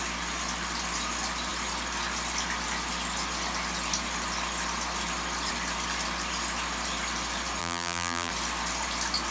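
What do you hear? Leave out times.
A steady hiss over a low electrical hum: the background noise of the recording, with nothing else standing out.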